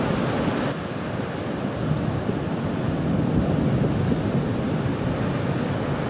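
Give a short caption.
Ocean surf.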